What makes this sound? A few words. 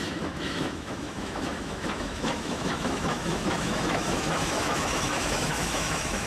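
steam train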